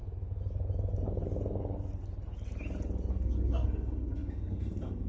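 A steady low motor hum, with faint, indistinct voices over it.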